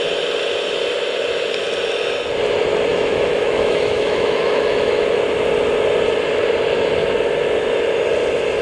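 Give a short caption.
Earth auger on a radio-controlled Liebherr A918 excavator drilling a hole in gravelly soil.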